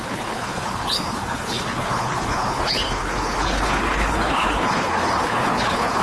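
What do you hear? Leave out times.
Caged canary giving scattered short chirps and calls.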